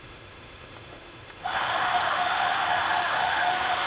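Cordless electric ratchet running steadily for about three seconds, driving in a bolt on the engine's belt tensioner; it starts about one and a half seconds in.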